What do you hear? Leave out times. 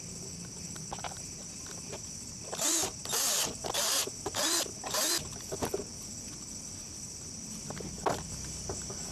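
Steady high-pitched chirring of insects throughout.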